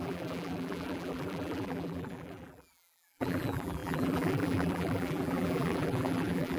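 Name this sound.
power tool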